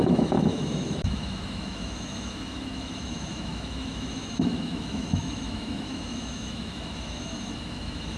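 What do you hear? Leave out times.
Distant aerial fireworks shells bursting.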